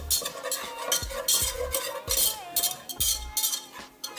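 A utensil stirring and scraping a butter-and-flour roux around a hot pan in quick repeated strokes, about three a second, with the roux sizzling as it cooks.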